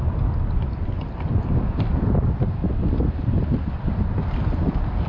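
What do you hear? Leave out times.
Wind buffeting the microphone of a camera on a fishing kayak over water slapping against the hull, with occasional sharp clicks.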